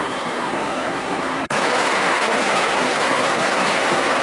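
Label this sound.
running water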